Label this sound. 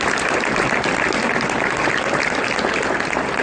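applause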